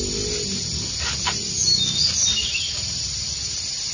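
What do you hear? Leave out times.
Steady high-pitched chorus of insects.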